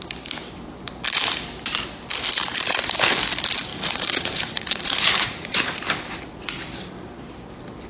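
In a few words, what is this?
plastic wrapper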